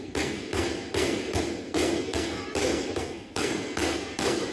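Boxing gloves smacking focus mitts in fast alternating punches, a steady rhythm of about two and a half hits a second, each hit dying away quickly.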